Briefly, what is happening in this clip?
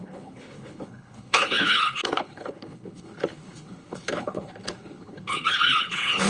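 A rooster crowing, with clucking.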